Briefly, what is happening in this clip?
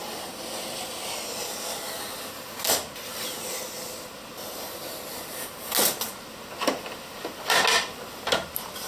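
Protective tape being peeled and plastic packing pieces pulled off a Silhouette Cameo 4 cutting machine.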